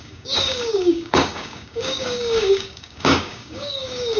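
Two sharp, loud knocks of a hard object on a hard surface, about two seconds apart. Short falling vocal sounds from a child come in between and after them.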